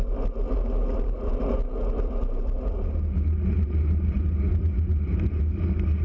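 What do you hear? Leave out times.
Wind rushing over a handlebar-mounted camera's microphone on a moving road bike, a loud, steady low rumble mixed with tyre noise on asphalt.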